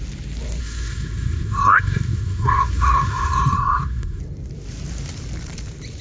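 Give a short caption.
Clear whistled notes.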